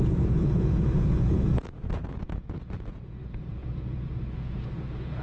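Boeing 737 passenger-cabin noise: a steady low engine rumble that drops abruptly to a much quieter hum about two seconds in, with a few short knocks just after the drop.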